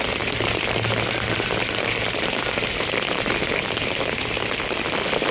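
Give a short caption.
Steady rain with a dense, even patter of raindrops hitting a surface.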